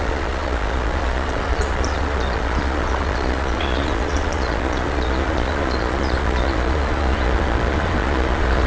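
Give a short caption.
Distant pair of TEP70 passenger diesel locomotives approaching with a train, a low rumble that slowly grows louder.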